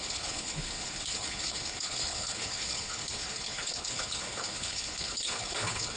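Gorditas frying in melted Crisco shortening in a skillet: a low sizzle with scattered pops and crackles, growing busier and louder near the end as hot fat is spooned over them.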